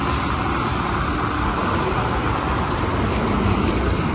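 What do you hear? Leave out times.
City street traffic: cars passing on a wet road under a steady low rumble.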